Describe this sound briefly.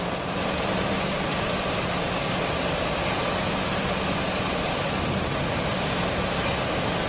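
Steady roar of steam escaping from an Orenstein & Koppel fireless steam locomotive as it shunts slowly, with no beat of exhaust and no clear separate sounds.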